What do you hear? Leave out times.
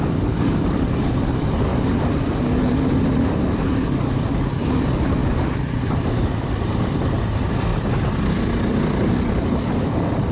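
2008 KTM 530 EXC single-cylinder four-stroke dirt bike engine running under way, its pitch wavering up and down with the throttle.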